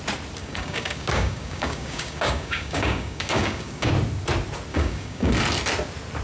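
A series of irregular knocks and thuds, about eight of them spread over several seconds, the loudest two in the second half.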